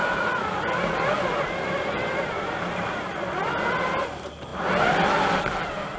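Electric drive motors of an RC tank robot whining, the pitch wavering up and down with the throttle. The sound dips briefly past the middle, picks up again, then cuts off near the end, leaving a faint hum.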